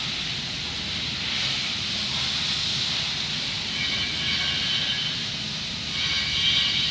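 Steady hiss of a spray booth's ventilation airflow. Masking tape is pulled off its roll in screechy strips about four seconds in and again from about six seconds in, while masking paper is taped over a car window.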